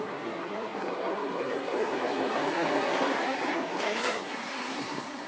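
Street traffic noise: a steady rush of passing vehicles that swells as one goes by in the middle and drops away just before four and a half seconds in.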